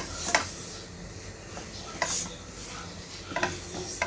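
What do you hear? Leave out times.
Wooden spatula scraping and knocking against a non-stick pan as it stirs and mashes a stiff flour-and-water dough.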